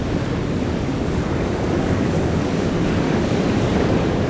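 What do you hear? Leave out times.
Small sea waves washing onto a sandy beach.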